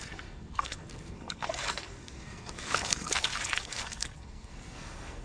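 Steady wind rumble on the microphone, with scattered clicks and a burst of crackly, hissy noise about two and a half seconds in that lasts a second or so.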